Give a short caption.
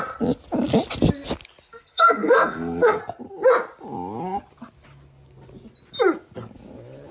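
A dog growls low and long, warning another dog off the bed.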